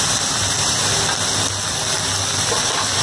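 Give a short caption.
Spinach, onion and green chillies sizzling in an iron kadai.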